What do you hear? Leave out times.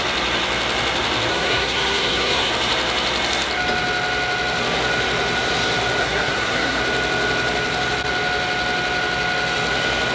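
Belt grinder running with steel pressed against the moving belt, a steady hissing grind.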